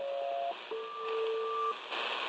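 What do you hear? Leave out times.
Shortwave receiver hiss on an idle HF aeronautical voice channel in upper sideband.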